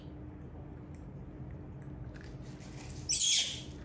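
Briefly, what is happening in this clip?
Baby monkey squealing.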